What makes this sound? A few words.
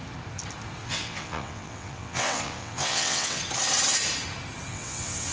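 handling noise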